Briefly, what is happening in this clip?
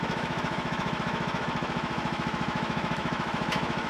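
Portable bandsaw mill's gas engine running steadily.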